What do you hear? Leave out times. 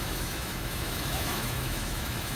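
Steady droning background noise with a low hum, even throughout, with no distinct knocks or clanks.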